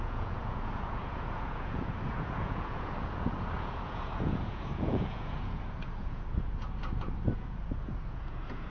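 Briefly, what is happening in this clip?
Steady low vehicle hum, with a few sharp knocks scattered through it.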